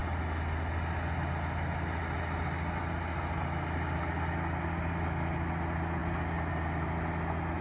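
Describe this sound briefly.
Heavy bulldozer's diesel engine running with a steady low drone.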